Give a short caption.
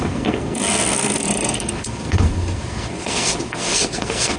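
Scattered sharp metallic clicks and clanks from working on a bicycle rear wheel's sprocket cluster with a chain-whip tool.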